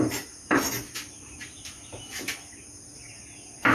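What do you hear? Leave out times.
Kitchen knife chopping vegetables on a wooden cutting board.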